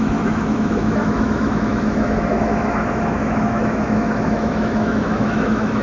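A steady mechanical hum with a rushing noise underneath, unchanging throughout.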